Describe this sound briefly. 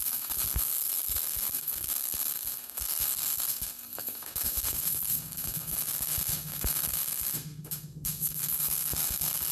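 MIG welder arc crackling and hissing steadily as a new steel section is welded onto a rusty exhaust pipe.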